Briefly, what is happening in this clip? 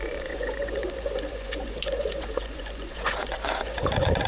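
Underwater sound picked up through a dive camera's housing.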